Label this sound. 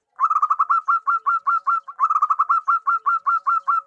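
zebra dove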